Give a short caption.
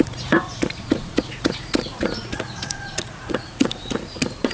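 Chickens clucking and calling in short bursts.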